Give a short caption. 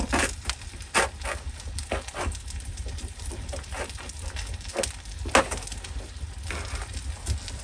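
Wood embers crackling in a clay fireplace while green peppers roast on a stick over them.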